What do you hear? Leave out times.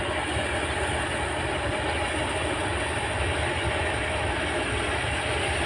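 New Holland 8060 combine harvester running under load while it cuts and threshes rice, a steady, loud mechanical din with a constant low rumble.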